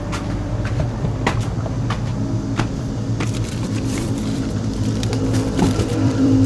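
Footsteps climbing concrete stairs: irregular light taps and scuffs, a few each second, over a steady low hum.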